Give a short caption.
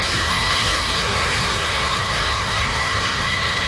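Small steam tank locomotive working slowly, a steady hiss of steam over a low rumble.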